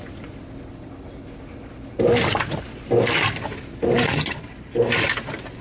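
Consul 16 kg top-load washing machine agitating a small load of wool sweaters in low water. The motor is quiet for about two seconds, then the load sloshes and splashes in strokes about once a second.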